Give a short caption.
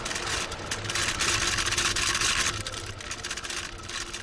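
Exhaust noise of a Falcon 9 rocket's nine Merlin first-stage engines climbing after liftoff: a loud, crackling rush.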